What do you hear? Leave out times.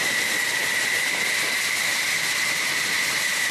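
F-35C Lightning II jet engine running: a steady high whine made of several held tones over a loud rushing hiss.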